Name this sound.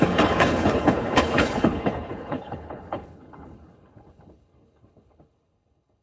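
train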